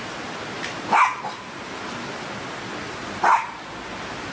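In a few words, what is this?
dog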